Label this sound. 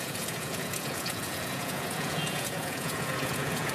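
frying eggs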